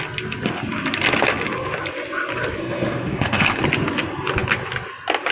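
A kitten's claws scrabbling and scratching on a carpeted cat tree, with faint scattered rustles and sharp clicks.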